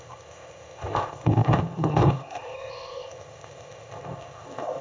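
A quick run of loud knocks or bumps, a second or so in, then brief faint voice sounds.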